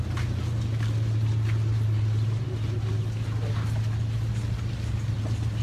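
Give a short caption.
A van's engine running with a steady low hum as it moves at walking pace, with a few faint clicks over it.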